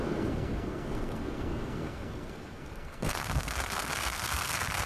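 Gusting wind rumbling outdoors. About three seconds in it cuts abruptly to rain pattering on a tent's flysheet, heard from inside the tent as a dense, bright patter of drops.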